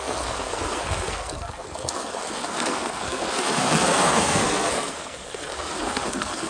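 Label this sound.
boat wake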